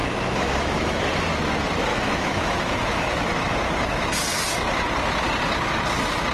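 Diesel coach engines idling close by, with two short bursts of air-brake hiss, one about four seconds in and a shorter one near the end.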